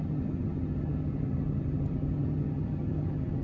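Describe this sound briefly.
Steady cabin roar of an Airbus A319-111 airliner in flight, heard from inside the passenger cabin: a constant low rumble of engine and airflow noise with a steady low hum.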